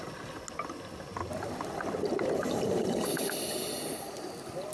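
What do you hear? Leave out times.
A scuba diver breathing through a regulator underwater: hissing and rushing bubble noise in slow repeated breaths, with quieter gaps between them.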